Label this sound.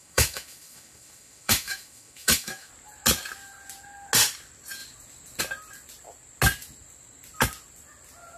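chopping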